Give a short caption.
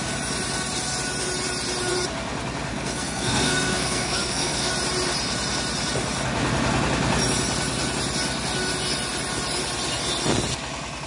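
Homemade engine-driven bandsaw mill running, its blade cutting a teak slab in three stretches with short lulls between, a loud high hiss of the cut over the steady throb of the drive.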